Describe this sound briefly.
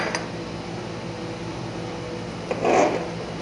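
Chrome-plated metal valve parts, a concealed gate valve head and its extension sleeve, being handled and set down on a table.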